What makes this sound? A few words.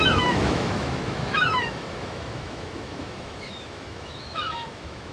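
ocean waves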